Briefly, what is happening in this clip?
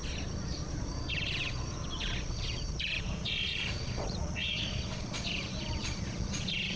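Background nature ambience of many short, high bird chirps and trills, scattered irregularly, over a steady low hum.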